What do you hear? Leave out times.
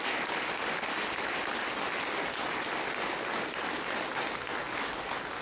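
Audience applauding: many people clapping at once.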